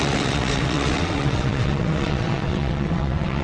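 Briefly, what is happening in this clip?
Delta twin-engine jetliner climbing out after takeoff and passing overhead.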